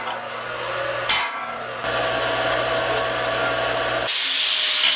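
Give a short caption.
Metalworking on steel parts: hand tools clinking, knocking and scraping.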